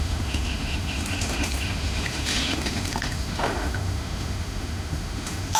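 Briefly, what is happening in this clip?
Sambar simmering in a pot, a faint liquid sound.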